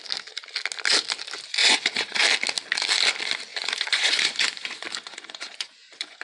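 2019 Donruss baseball card pack wrapper crinkling and tearing as it is ripped open by hand: a dense run of crackles and snaps that thins out near the end.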